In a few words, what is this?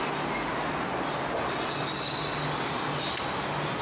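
ambient noise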